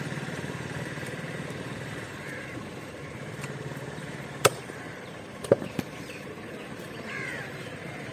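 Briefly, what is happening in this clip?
Heavy cleaver chopping through fish flesh into a wooden chopping stump.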